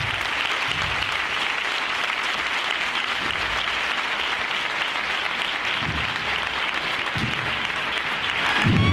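Large audience applauding steadily, with a few soft low thumps. About eight and a half seconds in, a brass band strikes up.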